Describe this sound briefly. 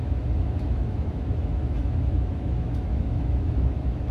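Steady low rumble of restaurant room noise with a faint constant hum.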